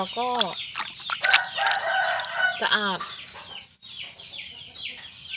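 Chickens clucking and peeping, with a rooster crowing about one and a half seconds in.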